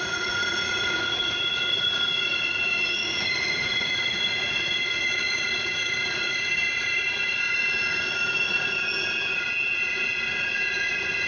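Norfolk Southern freight train of diesel locomotives and coal hopper cars rolling past on the Horseshoe Curve, its steel wheels squealing against the rails. Several high squeal tones hold steady over the rolling rumble throughout: flange squeal from the wheels grinding through the tight curve.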